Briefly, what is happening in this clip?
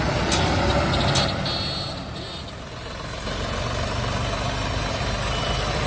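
John Deere 5050E tractor's three-cylinder diesel engine running steadily as it tows a paddy thresher, with a few sharp clicks.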